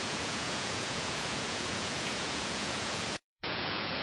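Steady hiss of recording noise with no other sound, broken by a moment of dead silence at an edit cut about three and a half seconds in, after which the hiss carries on slightly duller.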